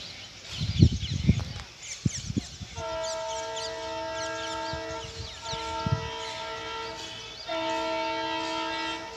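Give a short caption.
Diesel locomotive's horn, a chord of several steady tones, sounding as the train approaches.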